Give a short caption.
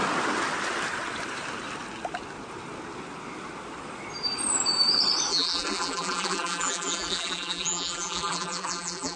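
Birds chirping.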